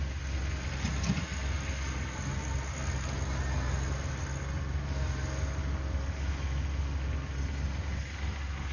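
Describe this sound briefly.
John Deere 1026R compact tractor's three-cylinder diesel running steadily with a low hum while it moves snow with its front loader.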